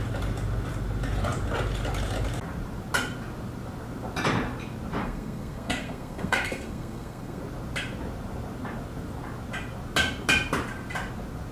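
A hand whisk beating batter in an enamel pot, a quick run of clicking for about three seconds. Then a metal ladle clinks against an enamel pot about ten times at uneven intervals.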